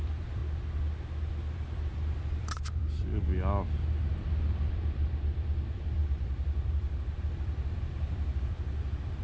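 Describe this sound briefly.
Steady low hum of an HVAC unit running close by, unbroken throughout.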